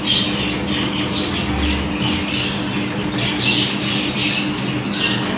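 Small pet birds in a wire cage chirping and squeaking faintly in short, repeated bursts over a steady low hum.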